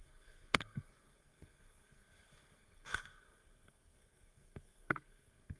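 A few sharp clicks and knocks, muffled by a waterproof camera housing: the loudest a single sharp click under a second in, a short rustle about three seconds in, and a quick double knock around five seconds.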